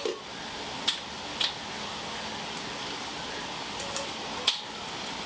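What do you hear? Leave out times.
Dishes and utensils clinking in a ramen shop kitchen, about half a dozen short sharp knocks over a steady hiss of kitchen noise.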